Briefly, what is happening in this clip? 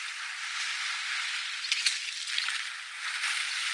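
African bush elephant splashing and spraying water from its trunk while standing in a waterhole: a rushing, pattering spray that grows louder.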